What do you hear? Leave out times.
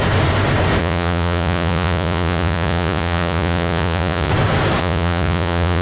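Steady rushing noise of air and engines in the cockpit of a Beechcraft Premier I business jet at cruise altitude, even and unchanging.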